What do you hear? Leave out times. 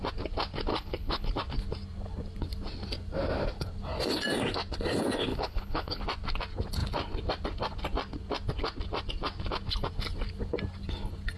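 Close-miked eating of noodles from a bowl of soup: constant wet chewing and mouth clicks.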